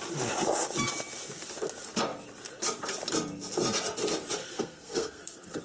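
Irregular clicks, knocks and rubbing from hands and a tool handling a rusty car parking brake cable at its underbody bracket.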